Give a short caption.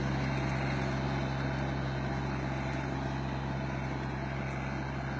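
Sonalika mini tractor's diesel engine running steadily while it pulls a tillage implement through a ploughed field.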